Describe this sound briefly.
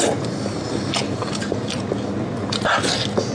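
Close-up eating sounds of sauce-braised monkfish pulled apart by hand.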